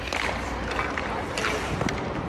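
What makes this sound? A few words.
hockey puck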